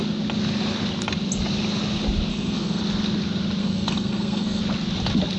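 A small electric motor on a fishing boat humming steadily on one low pitch, over a hiss of wind on the microphone, with a few faint ticks.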